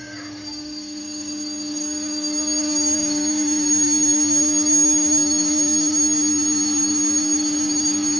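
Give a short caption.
CNC router spindle milling an aluminium plate with an end mill: a steady high whine over cutting noise.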